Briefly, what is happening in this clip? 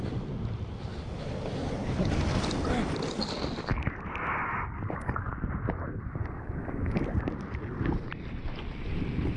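A bar of surf wax rubbed in quick strokes over a surfboard's deck.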